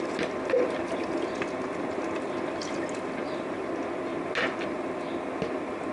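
Beef stock poured from a metal ladle into a pot, faintly splashing and dripping, with a few light clicks and one sharp click about four and a half seconds in.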